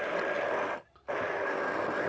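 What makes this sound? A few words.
immersion blender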